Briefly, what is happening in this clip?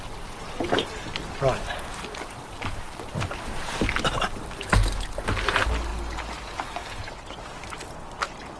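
Scattered small knocks, clicks and rustles from a man shifting about in an inflatable dinghy and handling its davit lines.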